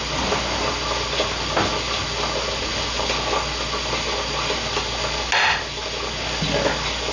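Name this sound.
garden rake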